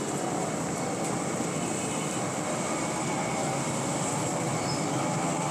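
Steady rumbling din of street traffic, with a few faint high squeaks now and then.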